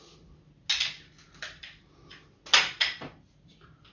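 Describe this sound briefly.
Clicks and clatters of folding camp-cot leg assemblies, aluminium poles with plastic joints, being handled and set down: several sharp knocks.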